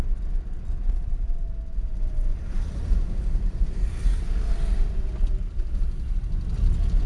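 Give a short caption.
Riding in a moving taxi.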